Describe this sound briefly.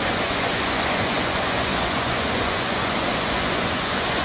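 A 177-foot waterfall, South Falls, pouring steadily into its plunge pool: an even, unbroken rushing noise.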